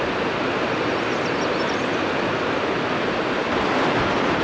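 River water flowing, a steady rushing noise that gets a little louder near the end.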